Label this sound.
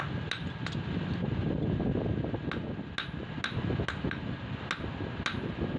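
hammer on anvil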